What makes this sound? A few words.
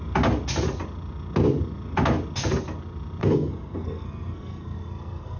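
chiropractic table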